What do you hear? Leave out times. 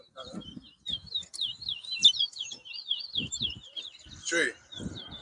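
Caged male towa-towa (chestnut-bellied seed finch) singing in competition: a fast, warbling twitter of quick rising and falling notes that goes on almost without a break.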